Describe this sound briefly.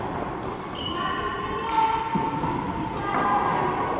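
Badminton rally: rackets striking the shuttlecock at irregular intervals.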